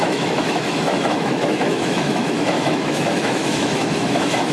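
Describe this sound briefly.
Green Line Express passenger train passing at speed close by.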